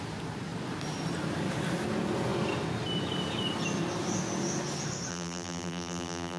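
Steady low rumble of road traffic that swells around the middle and eases off, with a few faint high chirps partway through.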